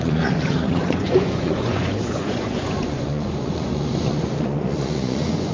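Wind buffeting the microphone over water lapping in a shallow river, a steady rushing noise, with one short knock about one and a half seconds in.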